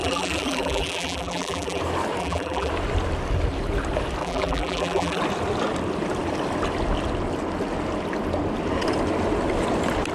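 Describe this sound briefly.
Wind rumbling on the microphone over small waves lapping against shoreline rocks, with a few sharp clicks.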